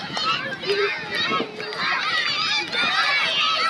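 A crowd of children shouting and chattering all at once, many high voices overlapping without a break.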